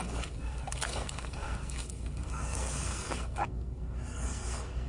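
Small splashes with a run of short knocks and taps as a freshly caught mackerel is lifted from the water and handled at the side of a kayak.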